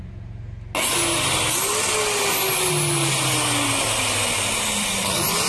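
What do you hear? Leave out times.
A few light clicks and knocks.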